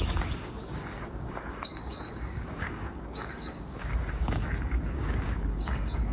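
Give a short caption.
Small birds calling.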